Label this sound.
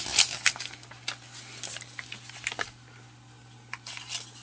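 paper booklet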